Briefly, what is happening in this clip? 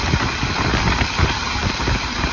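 A train running along the track, heard from on board: a steady low rumble with a continuous dense rattle of wheels on rails.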